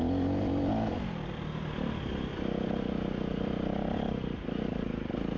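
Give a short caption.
Off-road motorcycle engine running while riding a loose gravel track, repeatedly revving up and easing off, with the tyres crunching over stones.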